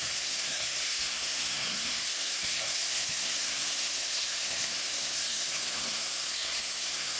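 Steady rushing hiss of a small forest waterfall pouring down a rock face.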